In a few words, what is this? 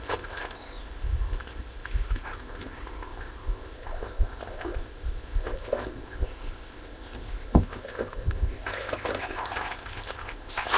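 canoe paddle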